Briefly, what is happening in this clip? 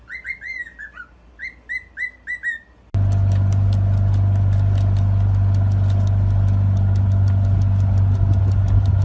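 Cockatiel chirping at its reflection in quick bursts of short up-and-down chirps.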